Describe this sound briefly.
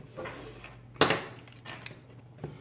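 Handling noises from unboxing a smartphone on a wooden table.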